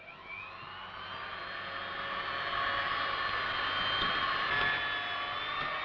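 Electric hand mixer switched on with a click and running: its motor whine rises in pitch as it gets up to speed, then holds steady, growing louder over the first few seconds.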